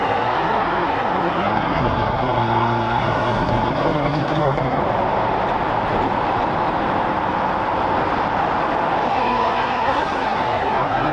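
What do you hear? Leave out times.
Heavy trucks and cars passing on the road: steady traffic and tyre noise under the deep drone of diesel truck engines.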